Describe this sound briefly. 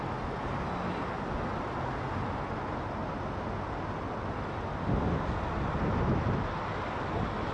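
Passenger train running on the rails, a steady rumble and rush of wheels and air heard from an open carriage door.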